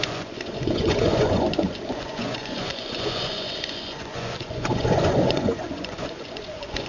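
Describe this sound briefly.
A scuba diver breathing through a regulator underwater.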